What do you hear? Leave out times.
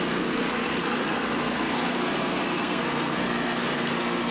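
Riding lawn mower engine running steadily as the mower drives over grass, loud and close, heard from the driver's seat.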